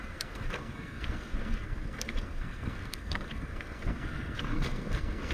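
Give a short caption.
Wind buffeting a helmet-mounted action camera's microphone while riding an electric mountain bike along a trail, with a constant rumble that swells and fades and many short clicks and rattles from the bike over rough ground.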